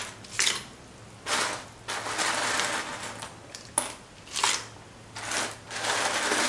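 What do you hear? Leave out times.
Rice pasta being stirred in a pot of boiling water: irregular scraping and splashing bursts.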